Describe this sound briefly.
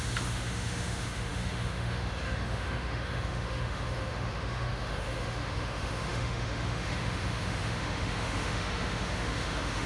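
Intermodal freight train of semi-trailers on flatcars rolling past: a steady, loud low rumble of steel wheels on rail, with a hiss above it and faint thin ringing tones.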